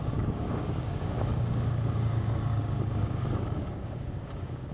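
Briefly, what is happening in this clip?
Yamaha Fazer 250 single-cylinder engine running at cruising speed, with wind buffeting the microphone.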